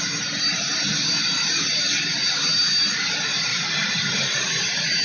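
Army helicopter's turbine engine and rotors running, a steady whining rush with a high steady tone that weakens about halfway through.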